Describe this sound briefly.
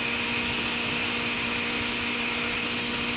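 Suzuki Katana motorcycle engine breathing through a Super Combat aftermarket muffler, loud for a legal exhaust, running at a steady cruise with its pitch slowly climbing under a continuous rush of wind.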